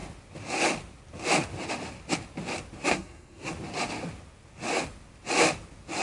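Rice grains swishing as they slide and land on a woven bamboo winnowing tray tossed by hand. About one and a half rhythmic swishes a second.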